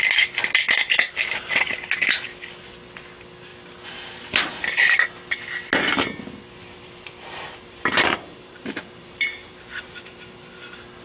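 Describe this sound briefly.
Corroded brass lamp parts handled and worked apart by hand: scattered metal clinks, taps and short scrapes.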